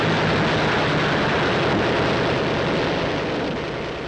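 Propeller aircraft engine drone with a rushing noise, steady and easing off slightly near the end.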